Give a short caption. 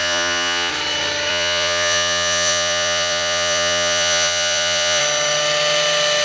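Glow-fuel (nitro) engine and rotors of a radio-controlled helicopter running at high revs in flight. The pitch drops and climbs back several times as it manoeuvres.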